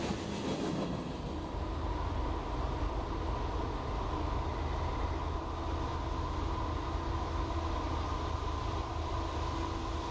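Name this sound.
freight train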